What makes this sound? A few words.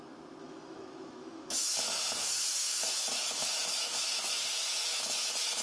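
plasma cutter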